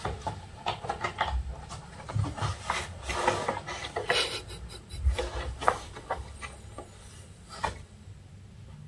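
Cat's claws and body scraping and rubbing on a corrugated cardboard scratcher: a string of short scratches and rustles that die away about seven and a half seconds in.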